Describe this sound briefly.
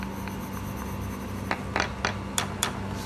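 Colored pencil rubbing on paper as it shades, over a steady hum.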